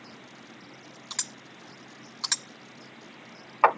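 Mostly near silence, broken by a few faint, sharp computer keyboard and mouse clicks: one about a second in, a quick pair halfway through, and one near the end.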